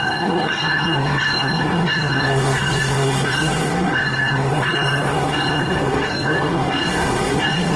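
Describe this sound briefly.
A two-car Budd RDC rail diesel car train rolls slowly past with its underfloor diesel engines running in a steady low hum. Wheels click evenly over rail joints, and a thin high whine runs alongside.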